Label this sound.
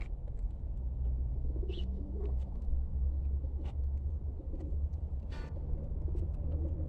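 bird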